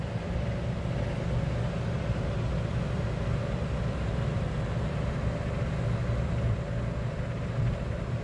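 Steady cabin drone of a Suzuki Wagon R car at about 160 km/h on the motorway: engine, tyre and road noise heard from inside, with a faint steady hum over the low rumble.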